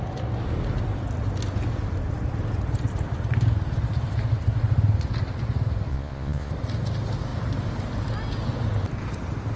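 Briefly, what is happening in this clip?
Wind buffeting the phone's microphone: a low, uneven rumble, with road traffic passing on the bridge beneath it.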